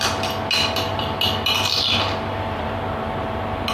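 Metal cutlery clinking and scraping against a ceramic plate while scooping up stew: a quick run of clinks in the first two seconds, then a couple more near the end.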